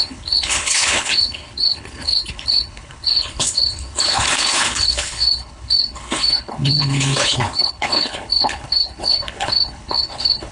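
A cricket chirping steadily, about three short high chirps a second. Over it come rustles and knocks from hands pressing a tight lid down onto a brim-full plastic barrel.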